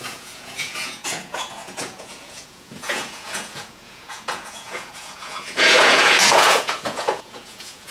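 Aluminium rip fence of a table saw being handled and slid over the metal saw table: light knocks and clicks, then two louder scraping slides, about six and about eight seconds in.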